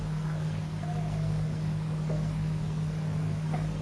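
A man taking a sip of stout from a glass, with a few faint small swallowing and glass sounds over a steady low hum in a quiet room.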